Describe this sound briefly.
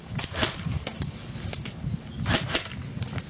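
Rustling and crackling in leafy undergrowth, with irregular sharp cracks scattered through it.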